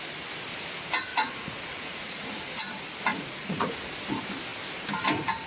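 Scattered light metal clinks and knocks of hand work on a John Deere header's hydraulic cylinder and pin, about six in all, over a steady hiss.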